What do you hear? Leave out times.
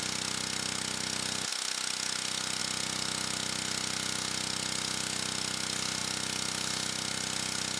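Honda GCV190 single-cylinder four-stroke engine on a pressure washer, running steadily with a regular pulsing beat. It is running on its own after being primed with 50:1 gas-oil mix in the cylinder.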